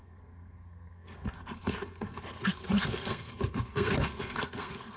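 A French Bulldog, a Rat Terrier and a Mudi play fighting: panting, snorting and scuffling, starting after a quieter first second, with one loud knock about four seconds in.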